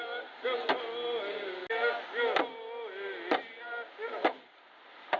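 Wooden box drum struck in a slow steady beat, about one hit a second, with voices singing along.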